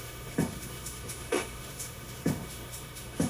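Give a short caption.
Salon hair steamer running with a steady low hum and hiss.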